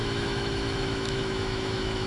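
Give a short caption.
AJS Tempest Scrambler's 125 cc single-cylinder engine running steadily at road speed, with wind rush, its ignition timing set half advanced.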